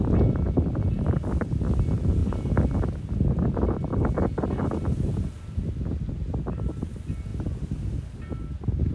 Sound effects > Natural elements and explosions
Wind with Surf and Bell Buoy
Loud wind in the foreground with distant surf hitting the beach, as well as an even more distant bell buoy. Recorded at Menemsha Beach on Martha's Vineyard, right next to Meneshma Harbor where Quint's shack was located in the 1975 film "Jaws".
beach, coast, sea, shore, surf, waves